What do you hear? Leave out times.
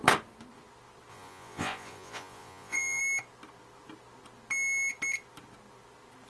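Two sharp snips of side cutters clipping out a suspected shorted tantalum capacitor on a circuit board, the first the loudest.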